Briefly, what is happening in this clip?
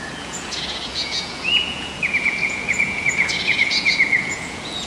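Common blackbird calls.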